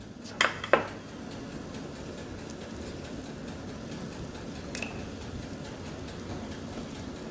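A pot of pork broth simmering on the stove, a faint steady bubbling, with a few light clicks: two about half a second and a second in, one more around five seconds.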